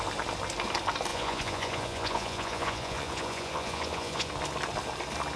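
Okra sauce simmering in a steel pot on the stove: steady bubbling with many small pops, over a low steady hum.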